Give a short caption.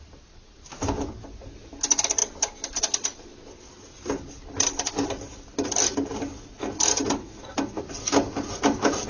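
Small ratchet wrench clicking in repeated runs of rapid clicks with short pauses between them, as the sheet-metal mounting screws of a furnace draft inducer motor are turned out.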